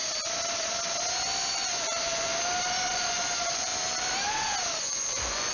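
Flywoo Ant 3-inch FPV quadcopter's brushless motors whining in flight, picked up by its onboard camera; the pitch wavers with throttle and rises briefly about four and a half seconds in before dropping back.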